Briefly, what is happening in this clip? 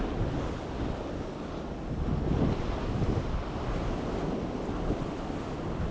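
Sea swell surging and washing against a rock ledge, with wind buffeting the microphone in gusts.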